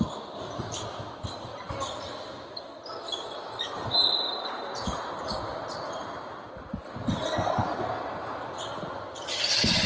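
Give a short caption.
A basketball bouncing on a hardwood court as play goes on, with irregular thuds, over voices of players and spectators.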